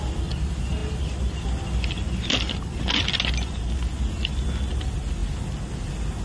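Steady low outdoor rumble, with a few short, sharp clicks near the middle.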